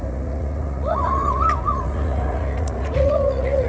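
A young child's drawn-out, wavering vocal sounds: a high one held for about a second, then a lower one starting near the end. Under them runs a steady low rumble.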